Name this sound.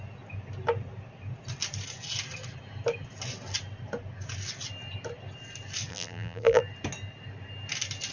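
food preparation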